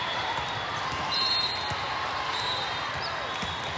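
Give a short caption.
Volleyball gym sound: balls thudding as they are hit and bounce on the court, over a steady din of voices. Short high squeaks sound now and then.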